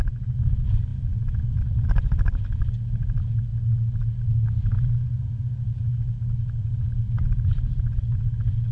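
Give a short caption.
Car driving slowly, heard from inside the cabin: a steady low rumble of engine and road noise, with a few brief knocks and rattles.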